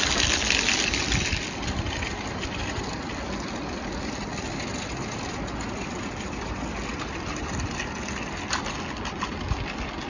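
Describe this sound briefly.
Wind rumbling on the microphone over outdoor ambience.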